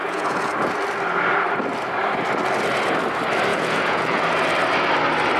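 Boeing B-17G Flying Fortress's four Wright Cyclone radial engines running in a flypast, the drone growing steadily louder as the bomber approaches.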